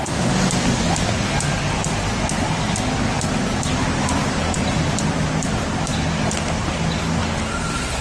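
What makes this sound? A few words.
jump rope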